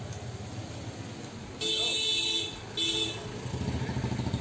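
Street traffic: a vehicle horn sounds about two seconds in, holds for under a second, and gives a short second toot a moment later; then a motorcycle engine runs close by near the end.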